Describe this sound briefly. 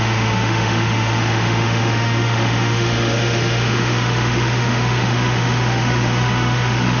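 Tractor's diesel engine running steadily as the tractor drives up a hill road, labouring under a heavy load.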